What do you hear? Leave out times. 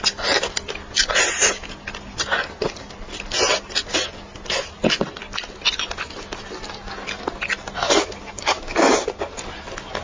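Close-miked eating: glass noodles slurped and braised pork bitten and chewed, with frequent wet smacking and clicking mouth sounds.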